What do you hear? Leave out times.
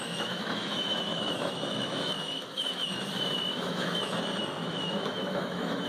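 Battery-powered ride-on toy train driving: its electric motor and plastic gearbox whine steadily while the plastic wheels rumble over concrete and grass.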